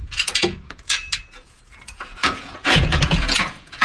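Metal clinks and rattles as a hand-crank trailer winch is handled and lifted off its mount. A few light clicks come first, then a longer run of clatter and dull knocks in the second half.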